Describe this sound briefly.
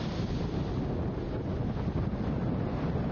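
Storm-force wind buffeting the microphone over rough sea, with waves breaking and surging continuously.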